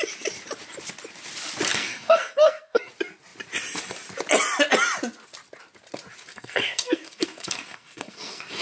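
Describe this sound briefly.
Two dogs, a chonzer and a terrier puppy, play-wrestling.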